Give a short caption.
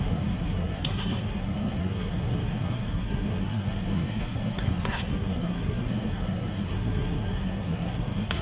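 A metal spoon clinks lightly against a stainless saucepan and a porcelain plate a few times as butter emulsion is spooned out, over a steady low hum.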